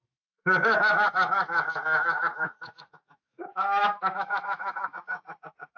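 Men laughing in two bouts, the second trailing off into short chuckles.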